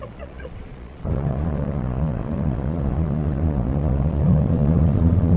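Outdoor background noise: a few faint clicks, then a steady low rumble that starts abruptly about a second in.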